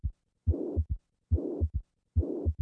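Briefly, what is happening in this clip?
Recorded heart sounds of severe mitral regurgitation, beating at about 70 a minute. The beats start as normal lub-dub sounds.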